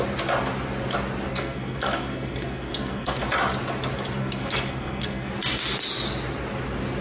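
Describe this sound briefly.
Hand tools clicking and clinking on a small engine's spark plug: a socket wrench on the plug and pliers picking wood chips out of the plug well. Irregular light clicks.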